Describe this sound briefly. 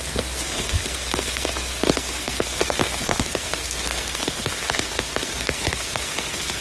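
Heavy rain: a steady hiss of rainfall, with drops striking an umbrella overhead as many sharp, irregular taps.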